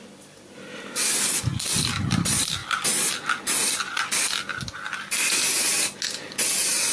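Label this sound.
spray can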